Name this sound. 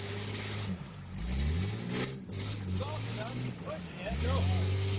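SUV engine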